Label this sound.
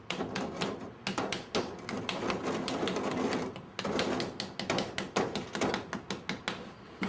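tapping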